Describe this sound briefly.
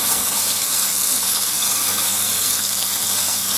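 Blanched pork slices sizzling in a frying pan as they are added with chopsticks.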